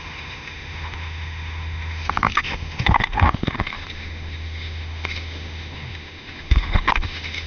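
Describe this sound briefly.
Water rushing and splashing past a surfski's hull as it is paddled through chop and a dredger's wake, with a steady low rumble under it. Sharp knocks come now and then.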